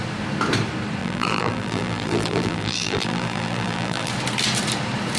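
Kitchen dishes being handled: a cupboard door and a plate set down on a stone counter, giving a few sharp knocks and clinks. The loudest knock comes about one and a half seconds in, and a short ringing clink of the plate comes around three seconds.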